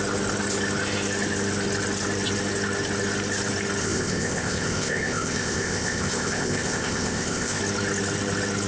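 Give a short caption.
Aquarium filter running: a steady trickle of moving water with a low hum from its motor and faint scattered ticks.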